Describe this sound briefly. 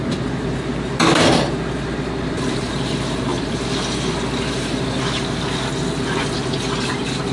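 Steady low kitchen hum, broken by a few clinks and knocks of metal utensils against metal.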